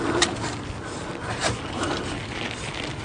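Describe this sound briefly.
Scattered light clicks, taps and scraping as an engine's mechanical cooling fan is turned by hand, being tried on its threaded mount.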